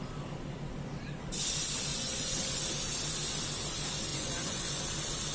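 A loud, steady hiss of compressed air from the train's pneumatic air-brake system. It starts suddenly about one and a half seconds in and cuts off abruptly at the end, over a low, steady hum.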